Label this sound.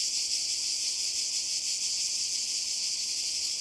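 cicada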